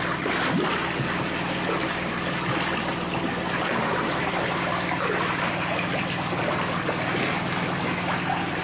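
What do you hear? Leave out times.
Water running and splashing steadily in a fish pond, with many small splashes and a steady low hum underneath.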